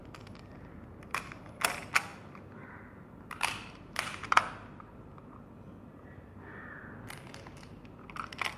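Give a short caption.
Plastic magnetic building tiles clicking and clacking irregularly as they are snapped together edge to edge and set down on a table.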